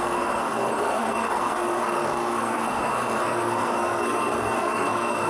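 Carlson Design CP101 plotter/cutter running: a steady mechanical whir with a constant hum and a thin high whine.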